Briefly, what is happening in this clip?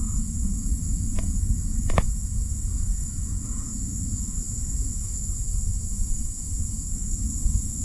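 Wind rumbling on the microphone with a few scattered sharp clicks.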